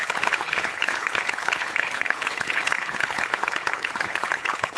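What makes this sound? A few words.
applause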